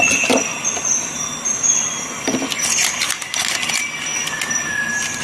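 Handling noise from two Leatherman Charge multi-tools, one with titanium and one with G10 handles: metal and scale clicking and knocking against each other and the fingers as they are shifted and repositioned. There is a brief rustle at the start, then a cluster of sharp clicks a little past the middle.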